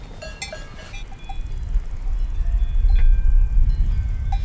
Wandern nach der Krummenalp
Wandern in Richtung Krummenalp und Restipass, noch fast eben, kein Aufstieg im Moment, Wetter ideal, nicht zu heiss und trocken